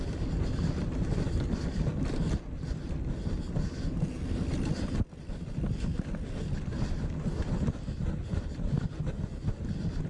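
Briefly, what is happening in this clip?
Mountain bike rolling fast over rough packed dirt, its tyres rumbling and the bike rattling over bumps, with steady wind rushing over the action camera's microphone.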